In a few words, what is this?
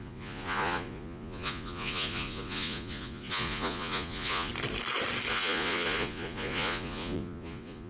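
card pack wrapper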